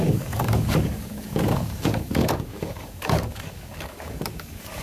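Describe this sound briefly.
Scissors snipping through a thin clear plastic food container, with the plastic crackling as it is handled.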